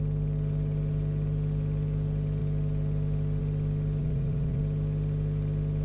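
Steady low electrical hum with a faint even hiss, unchanging throughout; no sound of the fire itself is heard.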